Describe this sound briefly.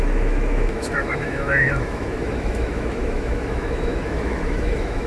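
Engine and tyre noise heard inside the cab of a truck crawling slowly along a soft sandy dirt track.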